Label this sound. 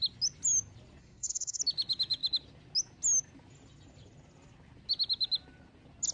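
sunbird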